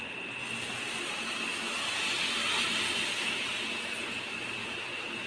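Cooked lentils poured into a hot kadai of oil-fried masala, sizzling with a steady hiss that grows louder about halfway through.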